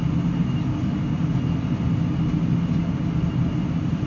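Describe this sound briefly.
Steady low hum of background room noise, unchanged throughout.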